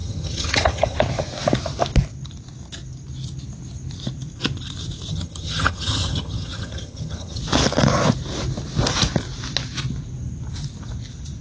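Paper posters being handled: irregular rustling and crinkling of sheets, with a cluster of sharp clicks early on, the loudest a single sharp click about one and a half seconds in, and longer rustling bursts around the middle and again later.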